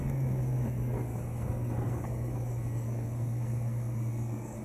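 Mercury Verado 200 supercharged four-stroke outboard running at speed: a steady low engine drone under the rush of water churned up in the wake.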